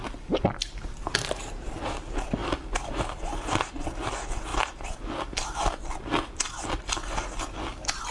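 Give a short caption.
Close-miked crunching and chewing of shaved ice in the mouth, many crisp crunches in quick succession.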